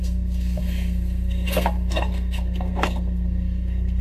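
Small metal tools and parts clinking on a shop floor: about five light clicks and taps scattered over a few seconds. A steady low hum runs underneath.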